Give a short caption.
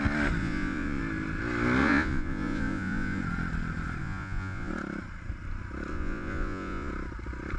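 Suzuki RM-Z250 motocross bike's four-stroke single-cylinder engine heard on board while riding. It revs up and down under hard throttle, its pitch climbing in repeated sweeps and falling away sharply several times as the throttle is shut off.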